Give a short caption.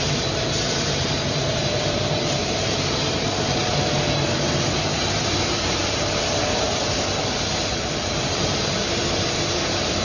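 A two-layer bubble wrap making machine running steadily: a constant mechanical hum and hiss with a few faint steady tones, no change in level.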